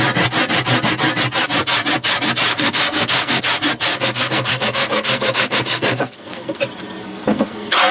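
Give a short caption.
Abrasive tool sanding or filing, most likely on the cleaver being restored.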